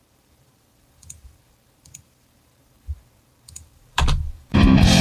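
A few faint mouse clicks, then a rock band's mix starts playing back loudly near the end, just after a brief low burst about four seconds in.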